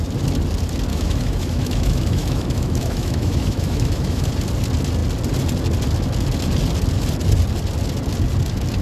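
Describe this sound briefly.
Car cabin noise while driving on a wet highway: a steady low rumble of engine and tyres, with a hiss of rain and tyre spray.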